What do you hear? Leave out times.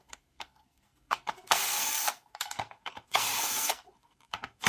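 A 14.4 V Vanon cordless drill-driver run in five short bursts, backing screws out of an electric shower's plastic housing. Small clicks and knocks come between the bursts.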